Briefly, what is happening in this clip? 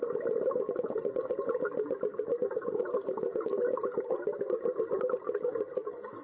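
A scuba diver breathing through a regulator underwater.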